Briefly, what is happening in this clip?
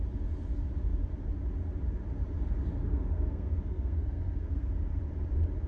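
Car driving, heard from inside the cabin: a steady low rumble of tyres and engine.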